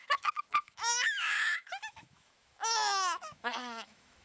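Baby laughing: a quick run of short laughs, then drawn-out high-pitched squeals, one falling in pitch and the last rising.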